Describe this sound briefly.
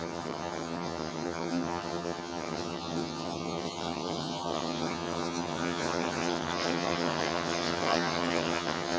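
Shallow rocky stream running over boulders and small cascades.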